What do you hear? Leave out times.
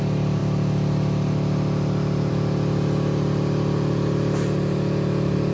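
Motorboat engine running steadily at speed, a constant drone that holds the same pitch throughout.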